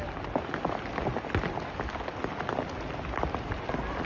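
Rain pattering on leaf litter and ground: a soft steady hiss with irregular drops ticking, one tick louder than the rest about three and a half seconds in.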